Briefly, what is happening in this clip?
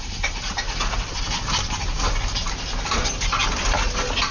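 Chihuahua mother and puppies panting and scrabbling while they are handled, with a few short high whimpers. Handling rustles and a few sharp knocks run throughout.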